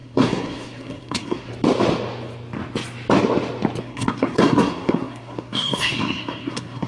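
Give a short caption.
Tennis rally on an indoor court.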